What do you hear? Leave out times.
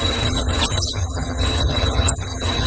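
Steady low electrical mains hum with a thin high whine above it, holding at one level throughout.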